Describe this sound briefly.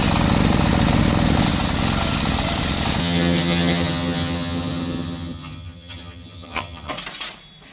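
Circular sawmill blade, driven by a single-cylinder diesel engine, screaming steadily as it rips coconut-wood planks.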